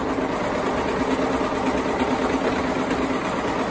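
Brother four-thread serger running steadily at stitching speed, stitching and trimming fabric as it is fed through around a curve.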